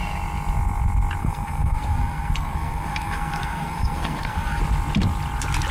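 A baby whiting thrown back overboard, landing with a single short splash about five seconds in, over a steady low rumble and a faint steady hum.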